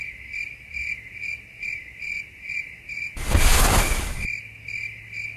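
Crickets chirping in a steady rhythm, a little over two chirps a second. A brief rushing noise sounds about three seconds in.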